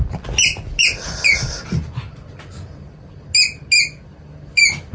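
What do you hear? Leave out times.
A green rubber frog squeaky toy squeezed again and again. About nine short, high squeaks come in two bursts with a short pause between, and soft thuds lie between them.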